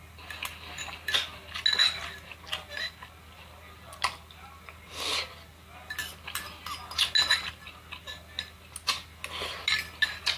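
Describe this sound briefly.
A metal fork clinking and scraping against a small bowl of cooked greens in a series of short, irregular clicks, with chewing sounds between them.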